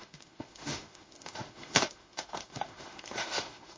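Plastic parcel wrapping and packing tape crinkling and tearing as the parcel is pulled open by hand, in irregular snatches with the sharpest one about two seconds in.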